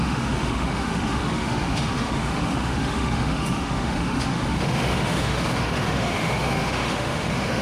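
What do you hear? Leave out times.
Steady machine noise of a gas-fired conveyor bread oven, its burners and blower running.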